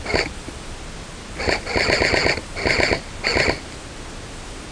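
Airsoft gun firing single shots and short bursts, sharp clicking reports. The fastest is a rapid string of about six shots around two seconds in, with a few more shots in ones and pairs after it and near the end.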